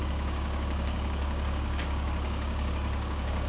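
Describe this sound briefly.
Sterling Condor garbage truck with a Labrie Expert body, its diesel engine running with a steady, constant hum.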